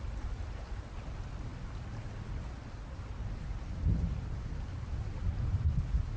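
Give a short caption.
Steady rain hissing.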